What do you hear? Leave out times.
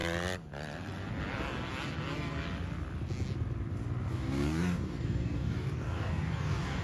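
Motocross bike engines revving up and dropping back over and over as the bikes ride the dirt track.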